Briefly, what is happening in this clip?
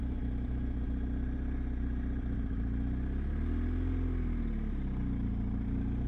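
BMW R1250 GS boxer-twin motorcycle engine running steadily while being ridden.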